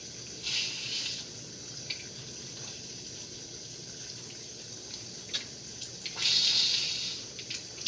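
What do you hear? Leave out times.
Kitchen tap running steadily into a sink, while a man blows hard through the clogged gear unit of a Nelson tractor lawn sprinkler to clear out the dirt, in breathy bursts.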